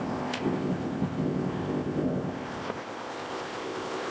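Steady city street noise: traffic rumbling past, with wind buffeting the microphone.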